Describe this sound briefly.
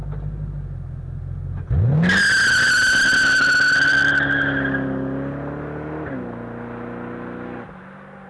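Lincoln Town Car's V8 running close by.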